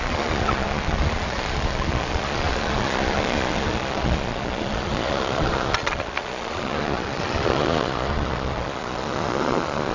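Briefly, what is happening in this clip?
Small surf waves washing onto a sandy beach, with wind buffeting the microphone.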